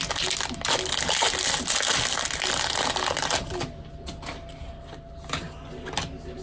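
Hockey card pack wrapper being torn open and crinkled for about four seconds, then only a few faint clicks as the cards are taken out and handled.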